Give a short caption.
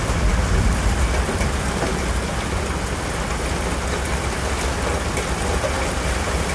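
Steady rain falling in a thunderstorm, an even continuous hiss.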